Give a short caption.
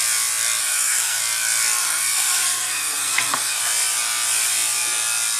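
Electric pet-grooming clipper running with a steady buzz as it shaves a dog's coat.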